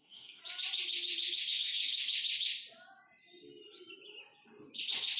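Bar-winged prinia (ciblek) calling: two loud runs of rapid, evenly repeated high notes, about eight a second, each lasting around two seconds, with fainter chirps between them.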